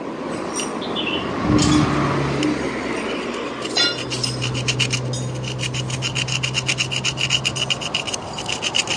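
Rapid back-and-forth scraping of a tool on the grimy crankcase of a Yamaha two-stroke motorcycle engine, cleaning the dirt off the stamped engine number; it starts about three and a half seconds in.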